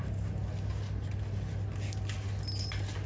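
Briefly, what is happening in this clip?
Aluminium tube pieces being handled and fitted together on a tiled floor.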